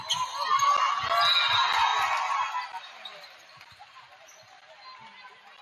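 Spectators in a gymnasium shouting and talking after a volleyball rally, loud for about three seconds and then dying down. A series of short thuds on the gym floor runs under the voices.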